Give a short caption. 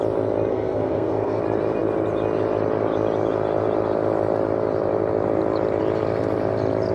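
Katinting motor canoe engines running steadily on the water.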